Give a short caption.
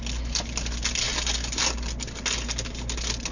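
Trading cards and foil card-pack wrappers being handled by hand, making irregular crinkling, rustling and light clicks over a low steady hum.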